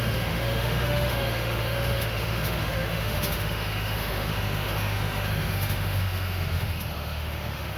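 Off-road jeep's engine running at low speed, heard from inside the cab as the jeep crawls along a dirt track, with a steady whine above the engine hum that sinks slightly in pitch.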